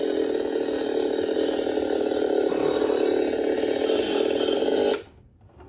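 Toy chainsaw prop running steadily, then cutting off suddenly about five seconds in.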